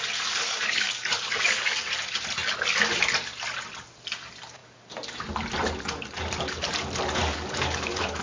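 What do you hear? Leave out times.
Water pouring from a glass jar into a stainless steel bowl of beets, foaming with veggie wash.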